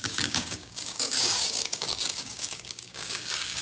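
Clear plastic shrink wrap being peeled off a graphics card's shroud, crinkling and crackling, loudest about halfway through.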